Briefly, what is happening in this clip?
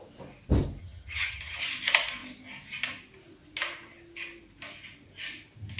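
Handling noise as a ring light is taken out of its cardboard box and its cables are untangled.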